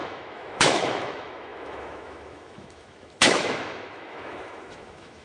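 Two gunshots from a shouldered long gun, about two and a half seconds apart, each followed by a long echoing decay. The tail of an earlier shot is still fading at the start.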